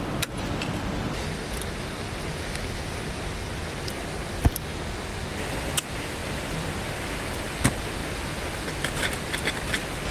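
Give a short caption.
Ice axe picks and crampon points striking the ice of a frozen waterfall.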